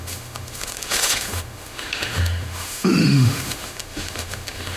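Bible pages being turned and rustling, a few short flurries of paper noise. About three seconds in comes one short, loud burst, the loudest sound here, that falls in pitch.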